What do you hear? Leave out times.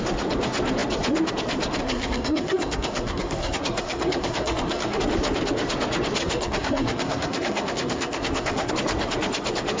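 Small narrow-gauge steam locomotive running along the line, heard from its cab, with a rapid, even beat.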